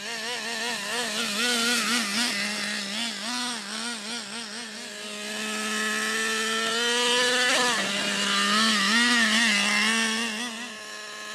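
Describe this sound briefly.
Traxxas Revo 3.3 nitro RC truck's small two-stroke glow engine running and revving, its pitch rising and falling again and again as the throttle is worked.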